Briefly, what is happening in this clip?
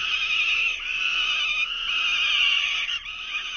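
Young peregrine falcons giving harsh, wailing food-begging calls over and over at the nest while an adult delivers prey.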